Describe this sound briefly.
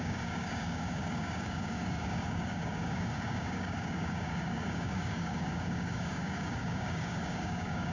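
Don-1500 combine harvester at work: its diesel engine and threshing machinery running steadily under load, a continuous low drone with an even rush of machine noise over it.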